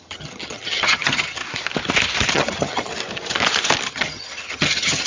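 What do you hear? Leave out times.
A cardboard template and metal parts being handled on a workbench: irregular rustling, taps and clicks.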